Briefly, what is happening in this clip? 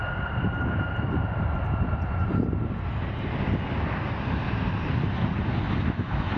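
Jet engines of Boeing 737 airliners landing and rolling out: a continuous rushing noise.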